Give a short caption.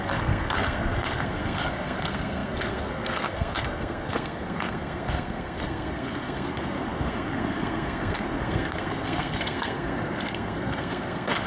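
A hiker's footsteps on a trail path, irregular short crunches and clicks over a steady outdoor hiss.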